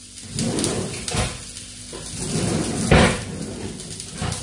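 Kitchen clatter while cooking: rustling handling noise with a couple of light knocks, and one sharp knock about three seconds in.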